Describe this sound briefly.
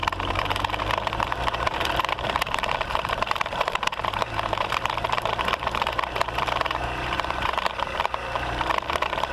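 BMW R 1200 GSA's boxer-twin engine pulling the bike up a steep gravel track, heard from a camera mounted on the motorcycle.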